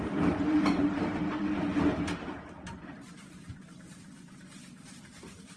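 Bendix 7148 front-loading washing machine running mid-wash: its motor starts suddenly with a steady hum and a rush of noise, loud for about two seconds, then settles to a quieter steady hum.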